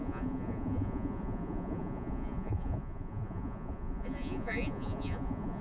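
Interior noise of a 2019 Aston Martin DB11 V8 under way: engine and road rumble with a steady low hum, easing briefly about halfway through before picking up again.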